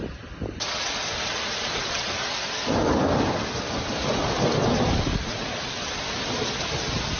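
Heavy rain hissing steadily, with a loud rumble of thunder that breaks in about three seconds in and rolls on for a couple of seconds. Before the rain begins, about half a second in, there is only wind noise on the microphone.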